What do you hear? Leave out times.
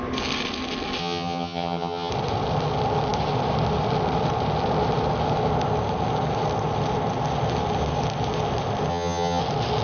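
Stick welding (shielded metal arc) with a 3/32-inch 7018 electrode on steel pipe.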